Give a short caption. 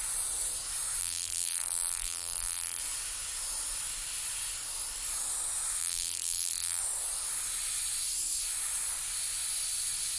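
Airbrush spraying paint onto a T-shirt: a steady high hiss of compressed air through the nozzle.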